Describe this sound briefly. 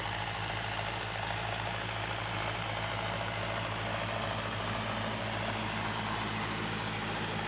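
Tractor diesel engine running steadily, its note shifting a few times.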